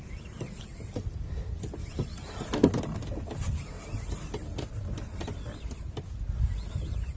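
Spinning fishing reel being cranked while a fish is brought in on a jigging rod: faint scattered clicks and scratches, with one sharper click about two and a half seconds in, over a low steady rumble.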